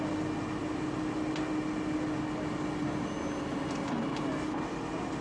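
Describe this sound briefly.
A steady mechanical hum with a few sharp metallic clanks and knocks.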